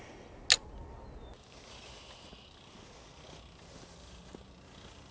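Low steady rumble of a bicycle rolling along a paved path, with wind on the microphone, and one sharp click about half a second in.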